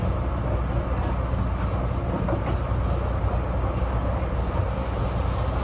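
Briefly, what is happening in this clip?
Diesel railcar running slowly into a station, heard from the cab: a steady low engine drone with wheel and rail noise and a few sharp clicks from the wheels over rail joints and points.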